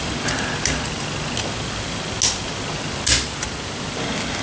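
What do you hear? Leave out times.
Lego Technic pieces pressed together by hand.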